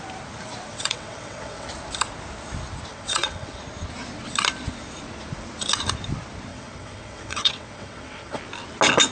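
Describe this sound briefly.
Light spoon taps.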